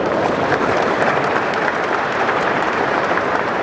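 Audience applauding steadily: many hands clapping at once.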